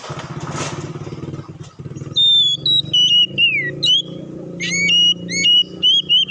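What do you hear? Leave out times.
Oriental magpie-robin (kacer) singing loud, varied whistled phrases with rapid rising and falling notes and trills, in four bouts broken by short pauses. A motor vehicle's engine rumbles underneath for the first two-thirds.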